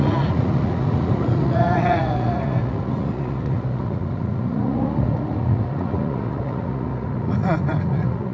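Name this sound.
car engine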